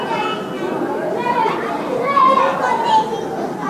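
A crowd of children talking and calling out at once, a steady babble of overlapping young voices, with one voice rising above the rest a little past halfway.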